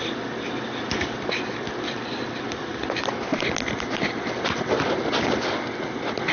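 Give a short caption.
Close handling noise from hands working right by the microphone.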